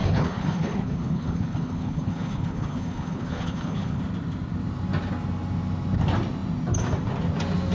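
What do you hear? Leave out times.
Hydraulic excavator's diesel engine running steadily, with several short clanks and crunches scattered through as it works a pile of demolition debris.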